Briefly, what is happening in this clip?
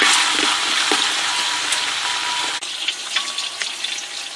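Sauce sizzling and bubbling in a hot pan.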